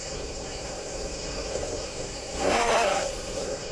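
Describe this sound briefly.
Night insect chorus of crickets and other insects: a steady high, finely pulsing chirring.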